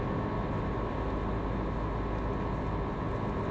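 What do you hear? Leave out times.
Steady cabin noise inside an Airbus A330-300 in flight: engine and airflow noise with a thin, high steady whine running through it.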